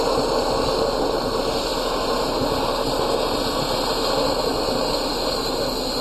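Gas cutting torch cutting through a steel pipe wall, with a steady hiss from its flame and cutting-oxygen jet.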